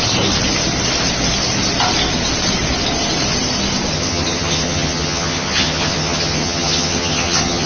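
Chicken pieces frying in hot oil in a pan, a steady sizzle, with a few short clicks of metal tongs as the pieces are lifted out onto a plate.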